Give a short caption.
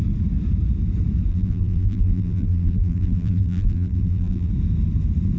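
Cabin noise of a Boeing 737 jet airliner on final approach heard from over the wing: a loud, steady low rumble of engines and airflow.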